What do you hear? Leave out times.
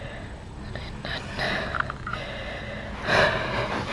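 A boy breathing hard in loud gasps between sets of pull-ups, out of breath from the exertion.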